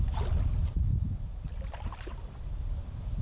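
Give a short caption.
A low rumble of wind on the microphone.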